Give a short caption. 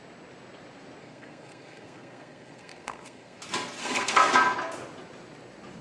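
Steady hiss of heavy rain falling on a backyard.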